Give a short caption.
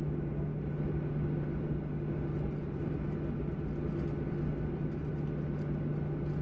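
Steady low drone with a faint whine inside the cabin of a parked Boeing 737-800 before engine start: the air-conditioning fed by the auxiliary power unit.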